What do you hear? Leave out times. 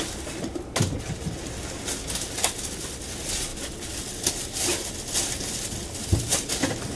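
Station platform ambience: scattered footsteps and short clicks and knocks over a steady background hum.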